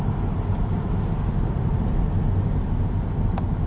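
Inside a moving car: a steady low rumble of the engine and tyres rolling over an unpaved road, with a faint click about three and a half seconds in.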